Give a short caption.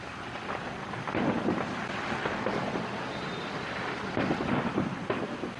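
Aerial fireworks shells bursting overhead.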